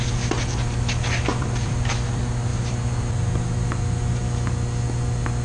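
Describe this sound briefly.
Tennis ball struck by a racket.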